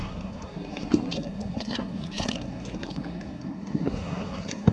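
Water splashing and dripping as a wels catfish is lifted out of the lake by its jaw, with scattered short knocks and rustles of handling, a sharp one right at the start.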